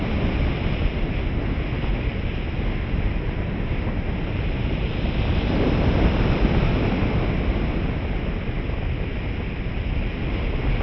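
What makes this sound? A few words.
wind noise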